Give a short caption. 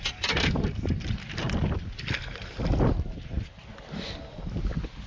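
Wind buffeting the microphone, with repeated knocks and bumps as a body-worn camera is jostled while the fish is landed and handled on a bass boat's carpeted deck.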